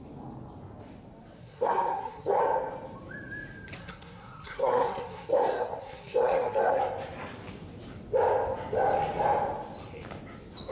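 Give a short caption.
Dog barking repeatedly while playing, in short runs of two or three barks.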